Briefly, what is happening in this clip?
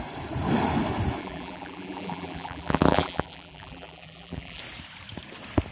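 Water sloshing and splashing as an Asian elephant wades chest-deep through a muddy river.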